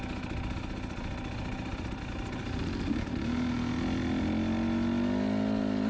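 Dirt bike engine running on a trail ride; from about two and a half seconds in its revs climb steadily and get louder, then drop off suddenly near the end.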